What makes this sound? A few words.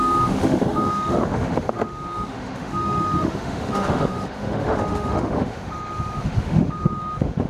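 garbage truck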